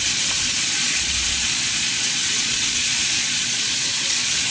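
Ground beef frying in hot bacon grease in a skillet, a steady sizzle.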